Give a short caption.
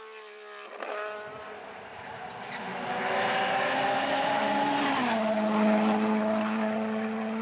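Sports-prototype race car engine revving hard, its pitch rising through the gears with sharp drops at each shift and on braking, over and over.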